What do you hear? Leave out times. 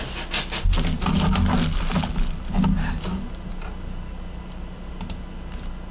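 Rustling and handling noise with dull low thumps as a person sits down in a leather office chair at a desk.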